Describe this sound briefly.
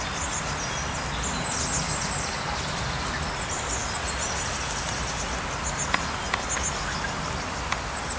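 Outdoor ambience of steady light rain hissing.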